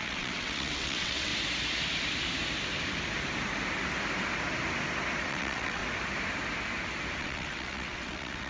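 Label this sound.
traffic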